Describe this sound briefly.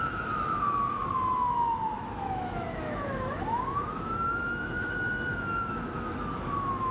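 Ambulance siren wailing in slow rising and falling sweeps, about two cycles.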